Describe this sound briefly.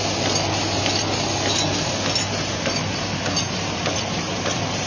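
Automatic cutlery and napkin packing machine running at speed: a steady mechanical clatter over a constant hum, with rapid clicking throughout.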